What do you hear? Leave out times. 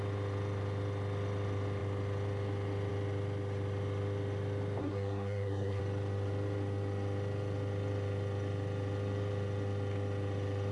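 Sailboat's auxiliary engine running at a steady speed while motoring, a constant low drone.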